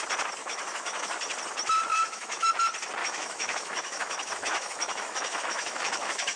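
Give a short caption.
Rabas steam traction engine running under way: a rapid, even clatter and beat from the engine and running gear over a steady hiss of escaping steam.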